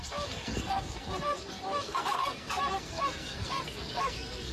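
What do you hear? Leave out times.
A flock of American flamingos honking.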